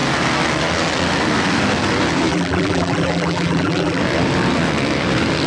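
A pack of motocross bikes racing together, many engines running at high revs and overlapping into one dense, steady drone.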